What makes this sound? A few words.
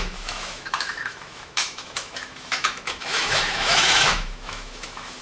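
drill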